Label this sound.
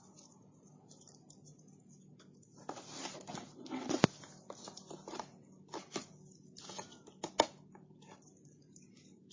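tree bark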